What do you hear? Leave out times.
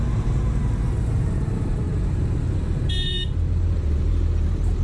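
Diesel tractor engines running steadily as a convoy approaches, with short horn toots.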